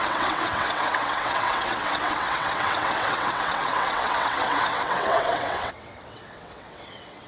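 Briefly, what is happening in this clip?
Gauge 1 model coal wagons rolling along garden railway track, the wheels clicking steadily over the rail. The sound grows louder as the train comes close and passes.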